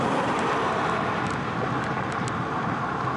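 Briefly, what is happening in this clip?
Road traffic heard from a moving bicycle: a steady rush of wind and tyre noise.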